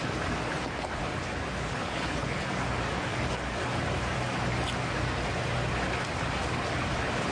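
Steady, loud background hiss with a low hum underneath and a few faint clicks.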